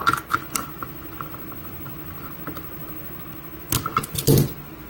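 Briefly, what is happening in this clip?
Folding pocket-knife blade cutting and scraping at black tape wrapped around a brass key: clusters of short, scratchy clicks.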